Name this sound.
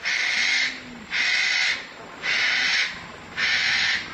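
hiss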